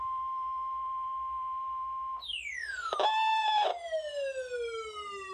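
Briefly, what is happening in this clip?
NOAA weather radio test signal.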